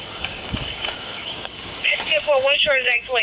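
A high-pitched, garbled voice over a police radio, starting about one and a half seconds in and lasting about a second and a half, after a few faint clicks.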